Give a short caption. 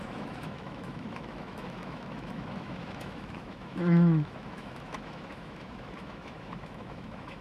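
Steady rain on a car's roof and windows, heard from inside the car as an even hiss with faint scattered ticks.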